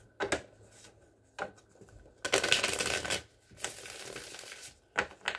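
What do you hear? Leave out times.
A tarot deck being shuffled and handled: scattered card clicks and taps.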